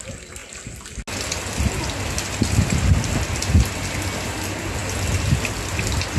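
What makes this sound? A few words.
rain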